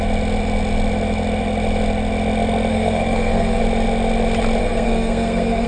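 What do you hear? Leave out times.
Motorcycle engine running steadily under way, with road and wind noise.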